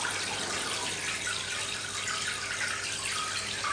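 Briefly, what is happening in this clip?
Steady background hiss with a faint low hum, even throughout, with no distinct clicks or handling sounds.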